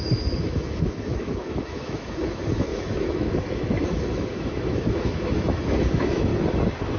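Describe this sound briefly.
Old ICF passenger coach running through a station without stopping, heard from on board.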